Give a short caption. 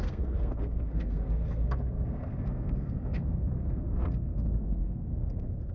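Moving car heard from inside its cabin: a steady low engine and road rumble.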